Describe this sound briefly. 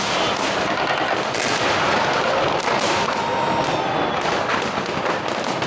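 Large aerial fireworks display: many shells bursting in rapid, overlapping succession, giving a dense continuous crackle of small reports.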